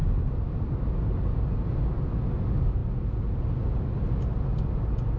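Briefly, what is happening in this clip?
Car interior noise at motorway speed: steady low engine and road rumble heard from inside the cabin.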